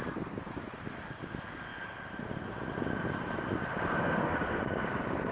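Jet engine noise from a Boeing 737-800's CFM56 engines during landing: a steady rushing noise with a faint whine, growing louder through the second half. Wind buffets the microphone.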